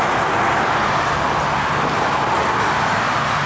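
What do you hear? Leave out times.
Freight train approaching from a distance: low locomotive rumble and rail noise over a constant background hum.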